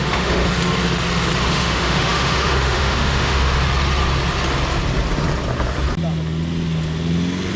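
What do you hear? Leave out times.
A four-wheel-drive vehicle driving.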